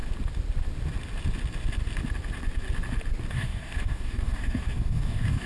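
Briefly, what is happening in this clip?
Wind buffeting the microphone: a steady low rumble with a few faint knocks scattered through it.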